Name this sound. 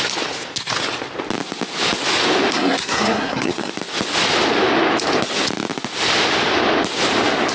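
fireworks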